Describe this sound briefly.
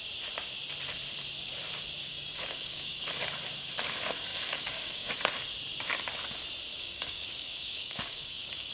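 Steady high-pitched drone of forest insects, crickets or cicadas.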